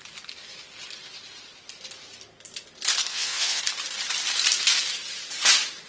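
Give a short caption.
Kitchen handling noises from baking preparation: several bursts of crinkling, crackling noise.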